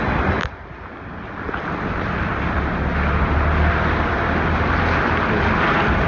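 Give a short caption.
Wind and the low running noise of a moving vehicle, heard as a steady rush with a low hum.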